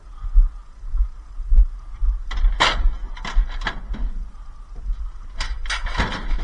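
Several sharp knocks and clanks of metal appliance casings (a washing machine and tumble dryers) being shifted on a truck's tail lift, over a steady low rumble.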